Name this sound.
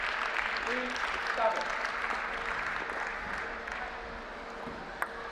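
table tennis ball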